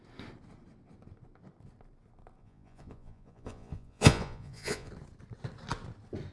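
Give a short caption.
A cardboard USPS Small Flat Rate shipping box being pulled open and its contents handled: irregular tearing, rustling and crinkling of cardboard and plastic wrap.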